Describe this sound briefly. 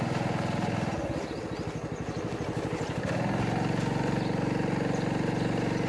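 Motorbike engine running under way, heard from the rider's seat.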